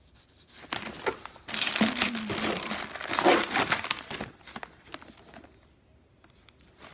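Plastic cat-treat pouches crinkling as they are handled and lifted out of a box. The crinkling is loudest from about half a second in to about four seconds in, then dies down to a few small rustles.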